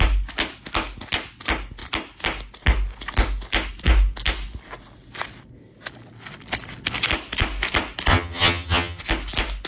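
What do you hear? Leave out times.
Large-bubble plastic bubble wrap being popped by fingers.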